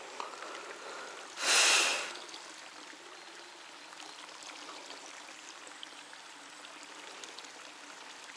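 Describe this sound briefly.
Light rain falling, a faint steady hiss and patter.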